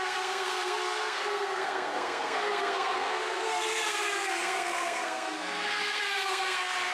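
Lightning sprint cars' high-revving motorcycle engines at race speed, several cars at once. The pitch rises and falls as they pass, loudest about three and a half and six seconds in, and the sound fades just before the end.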